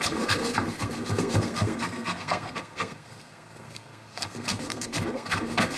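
Kitchen knife cutting and scraping through watermelon rind in many short strokes, with a pause of about a second near the middle.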